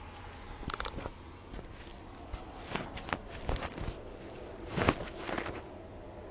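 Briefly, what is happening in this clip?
A cat walking through dry grass and dead leaves, its steps and the stems brushing close against a GoPro mounted on the cat.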